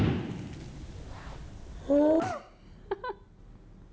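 A zip-lock bag, blown up by the carbon dioxide from a baking soda and vinegar reaction, bursting with a loud pop that dies away over about a second. About two seconds later a child's voice gives a short, loud cry.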